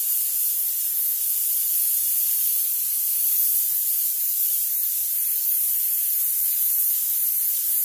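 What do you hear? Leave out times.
Steam cleaner jetting steam: a steady, high-pitched hiss that runs without a break.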